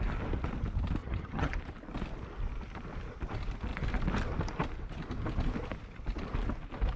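Mountain bike rolling fast down a dirt and stone singletrack: a steady rush of tyre and riding noise with a low rumble, broken by frequent short clicks and rattles from the bike over the rough ground.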